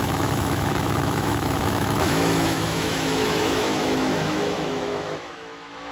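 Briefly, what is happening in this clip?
Supercharged, nitromethane-burning V8 of a fuel altered drag car running loud at full throttle, in three long blasts split by abrupt cuts.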